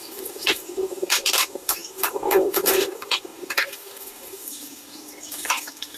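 Cooked instant noodles being scooped from a metal pot with a spoon and dropped into a plastic tray: scattered light clinks and taps of the spoon on the pot and tray, with wet noodle sounds, over a faint steady hum.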